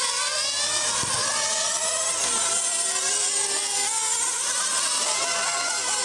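Several nitro-engined radio-controlled model cars racing, their small engines screaming at high revs and rising and falling in pitch as the cars brake and accelerate through the corners.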